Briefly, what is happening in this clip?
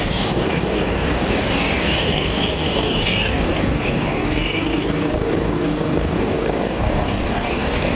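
Go-kart engine running hard through laps, recorded up close on the kart, with its pitch rising and falling through the corners.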